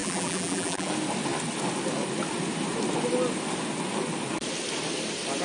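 Heavy rain falling steadily on wet pavement, a constant hiss of drops, with faint voices underneath.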